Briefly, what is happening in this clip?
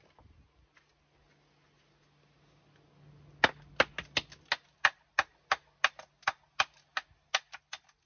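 Hammer dressing a building stone.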